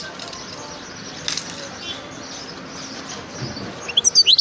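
European goldfinch breaking into a quick burst of bright, rapid twittering near the end, after a quiet stretch with faint chirps and a single sharp click about one and a half seconds in.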